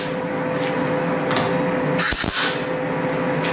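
MIG welder striking a short tack weld on steel: one brief burst of about a quarter second, some two seconds in, over a steady background hum.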